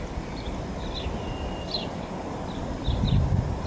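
Small birds chirping in short high calls, with one longer held note about a second in. A low rumble rises near the end.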